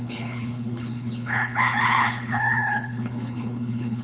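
A rooster crows once, starting about one and a half seconds in and lasting about a second and a half, with a rough middle and a held, thinner ending. A steady low hum runs underneath.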